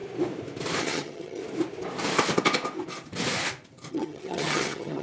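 Irregular scraping and rubbing strokes as a wooden board is worked against a large tile slab during setting.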